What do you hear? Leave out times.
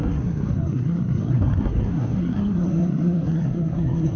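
Small motorcycle engine of a motor tricycle running steadily under way, heard from inside the passenger cab.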